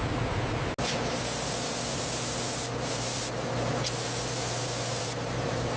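Steady machinery hum under a spray-like hiss that switches on and off in three stretches, after the sound drops out for an instant about a second in.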